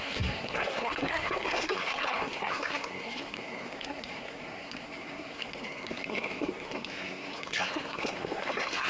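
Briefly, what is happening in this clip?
Shallow seawater sloshing and splashing in irregular bursts, stirred by someone moving through it.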